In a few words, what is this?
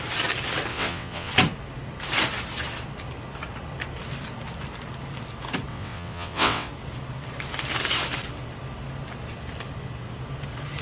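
aluminium foil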